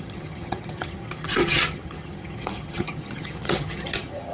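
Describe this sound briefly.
Trading cards being put down one by one on a table: several light, irregularly spaced slaps and taps of card on the tabletop.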